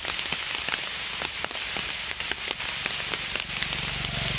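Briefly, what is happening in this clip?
Light rain pattering on forest leaves, with scattered sharp drips throughout.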